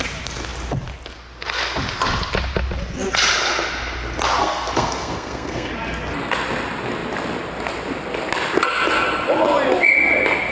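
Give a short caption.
Inline roller hockey play: skate wheels rolling on the rink floor.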